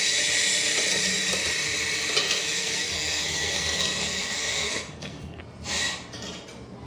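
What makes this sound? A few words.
coffee grinder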